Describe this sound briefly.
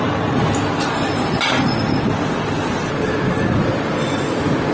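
Metal-turning lathe running steadily, its cutting tool turning down a motorcycle wheel hub.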